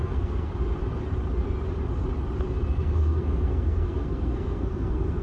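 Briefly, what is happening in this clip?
Steady low rumble of a Boeing 737 MAX 8's CFM LEAP-1B turbofan engines on landing approach.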